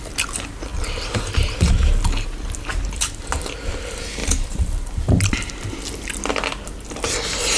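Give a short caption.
Close-miked chewing and biting as two people eat rice and chicken pieces with their hands: irregular wet clicks, smacks and small crunches, with a few soft low thumps.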